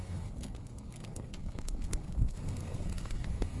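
Campfire crackling with irregular sharp pops, over a low rumble of wind on the microphone.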